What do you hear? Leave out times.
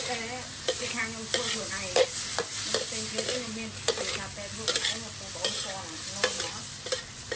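A spatula scraping and knocking against a wok, with many sharp irregular clacks, while squid rings are stir-fried. The oil sizzles steadily underneath.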